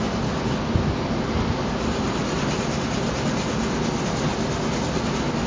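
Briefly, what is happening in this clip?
A 2H graphite pencil rubbing across drawing paper in shading strokes, over a steady low hum.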